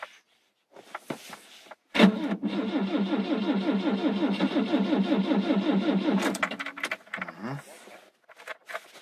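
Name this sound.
car starter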